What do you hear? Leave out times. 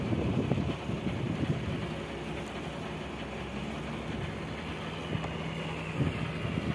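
Fishing boat's engine running steadily at sea, a low hum under the rumble of wind and water.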